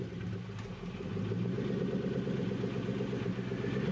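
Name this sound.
car engine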